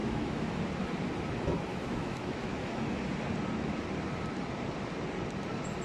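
Steady background noise of a large railway station concourse: an even low hum and rumble with no distinct events standing out.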